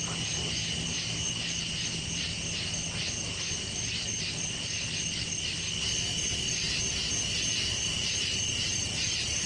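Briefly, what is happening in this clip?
Night chorus of insects.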